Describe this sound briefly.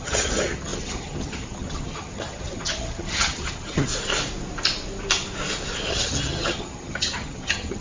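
Close-up eating sounds: wet chewing and lip-smacking, with fingers squishing rice on a steel plate, as quick irregular smacks and clicks.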